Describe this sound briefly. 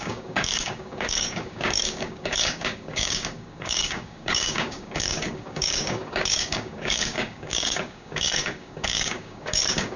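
Ratchet wrench clicking as it turns the gland nut of an air-cooled VW Type 1 engine, drawing a washer-type installer tool that presses the rear main seal into the engine case.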